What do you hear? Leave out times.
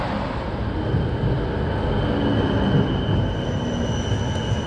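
Tram running on rails: a steady low rumble.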